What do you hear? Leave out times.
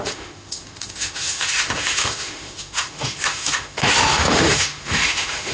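Cardstock being handled, folded and pressed flat by hand, with the crackle of backing strips being peeled off double-sided Scor-Tape.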